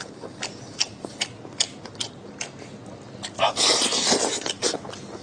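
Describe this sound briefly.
Close-miked eating sounds of braised monkfish being sucked and bitten off the bone: wet lip smacks and chewing clicks.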